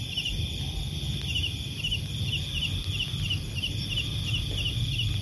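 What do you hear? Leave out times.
Night insects chirping: a cricket repeating quick paired chirps over a steady high insect whine. A few scattered sharp clicks and a low rumble sit underneath.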